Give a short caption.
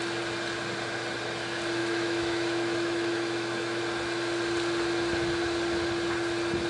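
Ridgid shop vac running steadily with a floor nozzle, sucking debris off a wood floor: a constant motor hum over the rush of air.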